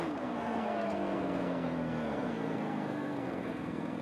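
Snowmobile engine running. Its pitch falls in the first half second as the throttle eases off, holds steady, then drops again about two and a half seconds in.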